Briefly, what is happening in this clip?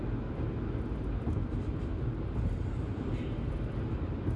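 A car driving at highway speed, heard from inside the cabin: a steady low rumble of road, tyre and engine noise that holds an even level throughout.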